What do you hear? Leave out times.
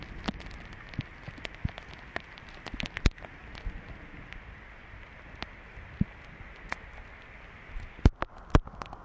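Heavy rain hissing on asphalt and paving, with scattered sharp ticks of hailstones striking hard surfaces.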